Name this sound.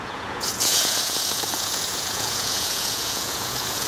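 frying vegetables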